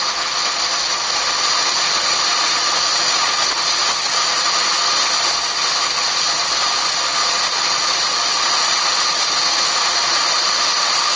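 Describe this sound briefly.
Wind rushing over a car-mounted camera in a waterproof case at track speed.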